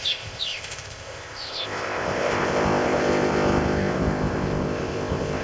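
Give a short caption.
A few faint bird chirps over near-quiet.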